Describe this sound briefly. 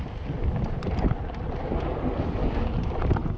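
Wind buffeting the microphone over the rumble of mountain bike tyres on a dirt trail, with frequent small clatters and knocks from the bike jolting over rough ground.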